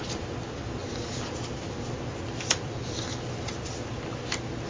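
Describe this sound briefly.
Paper trivia cards flipped off a stack one at a time.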